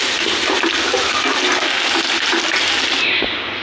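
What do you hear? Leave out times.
Marinated chicken pieces frying in hot coconut oil in a nonstick pan, a steady sizzle full of sharp crackles, with a spatula stirring them.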